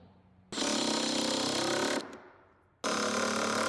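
Cordless impact driver rattling as it drives screws into an oak tabletop, in two runs of about a second and a half each.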